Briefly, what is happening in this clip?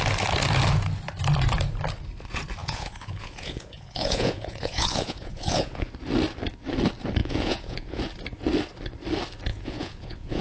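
A person crunching and chewing food right at the microphone: a dense run of short, crisp crunches and mouth sounds.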